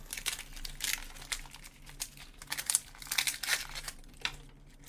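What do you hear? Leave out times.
Paper food packaging crinkling and tearing as a McDonald's apple pie sleeve and a small sauce packet are torn open and handled.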